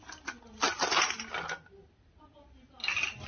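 Hard plastic toy food pieces and a plastic toy knife clicking and clattering against a plastic cutting board: scattered light clicks, with a louder run of clatter about a second in and another near the end.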